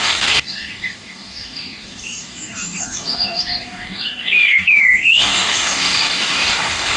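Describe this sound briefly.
Butter and chicken sizzling in a nonstick frying pan: a steady frying hiss with small pops.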